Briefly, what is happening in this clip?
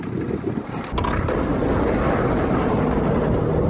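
Skateboard wheels rolling over rough alley pavement with a steady grinding rumble, broken by several sharp clacks of the board.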